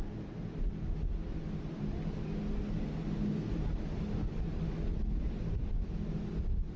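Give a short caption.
Wind buffeting the camera's microphone: a steady, rough low rumble that swells and dips.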